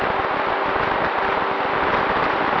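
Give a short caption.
Wind rushing and crackling over the onboard action-camera microphone of an electric FPV plane in flight, with the faint steady hum of its 2836/1200KV brushless motor and 7x5 propeller underneath.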